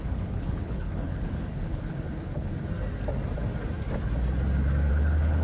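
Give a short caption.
Inside the cabin of a 1933 Ford Victoria hot rod under way: the Ramjet 350 small-block V8 runs with road and wind noise, the wind coming in around the suicide doors.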